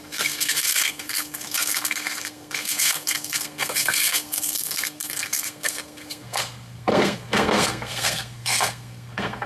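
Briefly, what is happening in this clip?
Household handling sounds: many quick clicks, taps and clatters, with patches of crinkling, as objects are picked up and set down on a hard surface.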